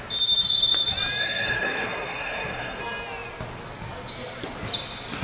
埔里綜合球場, Puli Township, Nantou County - Basketball game
Basketball game, the basketball court